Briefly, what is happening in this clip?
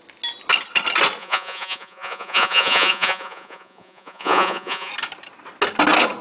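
Heavy steel logging chains clinking and rattling as they are handled, in about six short bursts of metal clatter.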